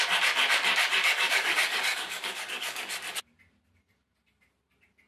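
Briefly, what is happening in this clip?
Handsaw cutting through a wooden block, loud.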